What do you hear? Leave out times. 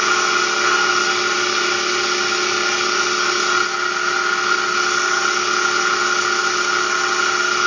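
Small electric motor of a homemade lathe running steadily with a high whine, spinning a wooden chess rook as it is worked by hand with a file or sandpaper.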